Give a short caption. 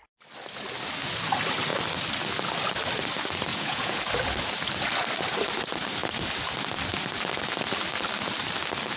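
Rain falling steadily on floodwater, a dense hiss of countless fine drops.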